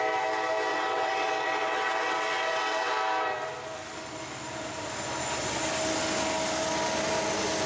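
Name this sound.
train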